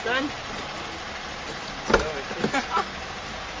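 A car door handle being pulled, with one sharp clunk about two seconds in as the handle and latch snap, against low outdoor background noise.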